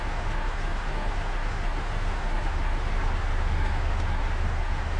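Steady hiss with a low hum underneath, with no distinct events.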